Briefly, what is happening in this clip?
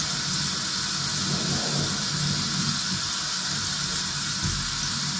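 Milk-powder gulab jamun balls deep-frying in oil in a wok, a steady sizzle, as a wire spider strainer turns them.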